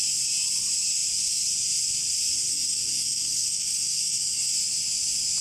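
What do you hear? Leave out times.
Chorus of cicadas at midday: a dense, high-pitched, shrill buzz.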